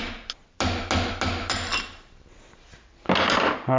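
A small hammer tapping on a flathead screwdriver that is driving the little top cover off a Harley Sportster 39mm fork leg clamped in a vise: a quick series of metal-on-metal taps, about three a second, with a light ringing, for roughly the first two seconds. A louder, brief noise follows near the end.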